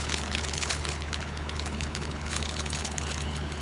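Small plastic bags of diamond-painting drills crinkling and rustling faintly as they are handled, over a steady low hum.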